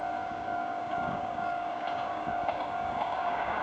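Level-crossing warning bell ringing with a steady, repeating tone. A diesel railcar (KiHa 2402) approaches the crossing, and its running noise grows louder near the end.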